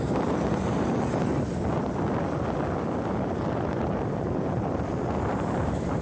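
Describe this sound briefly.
Wind buffeting the phone's microphone as a steady rushing noise.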